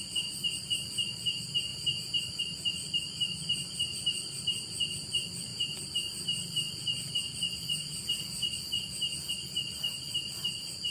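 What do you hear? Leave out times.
Insects chirping.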